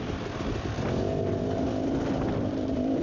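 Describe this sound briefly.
Dirt bike engine running hard on a trail ride, its revs rising and falling with the throttle, with wind and jolting noise on the helmet-mounted microphone.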